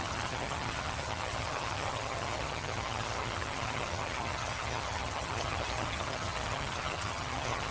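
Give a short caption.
Creek water flowing in a steady, even rush, with a low hum underneath.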